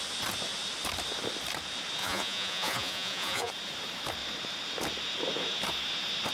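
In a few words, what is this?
hoe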